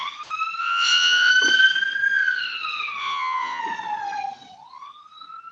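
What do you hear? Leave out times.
An emergency vehicle siren wailing: a single tone sliding slowly down.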